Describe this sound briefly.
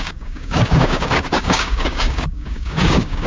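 Pantry goods being handled and moved: an irregular run of knocks, clunks and clicks from cans, bottles and boxes, mixed with rustling of food packaging.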